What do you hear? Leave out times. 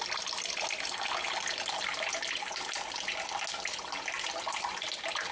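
Kitchen tap running a thin stream into a brim-full glass mug in a stainless steel sink: a steady splashing of water pouring in and overflowing into the sink, picked up by a camera's built-in microphone.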